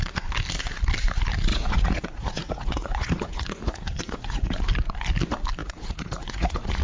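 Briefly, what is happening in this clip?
A large dog (American Akita) chewing and crunching raw meat close to the microphone, a continuous, dense run of bites and jaw clicks with no pause.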